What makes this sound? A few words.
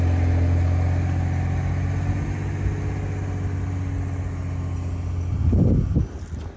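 truck engine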